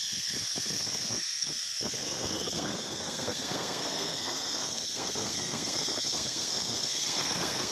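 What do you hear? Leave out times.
Zip-line trolley pulleys running along a steel cable: a steady high-pitched whine.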